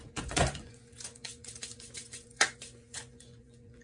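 Plastic dressing cup and takeout packaging handled up close: irregular clicks and crackles, with a thump just under half a second in and a sharp snap a little under two and a half seconds in.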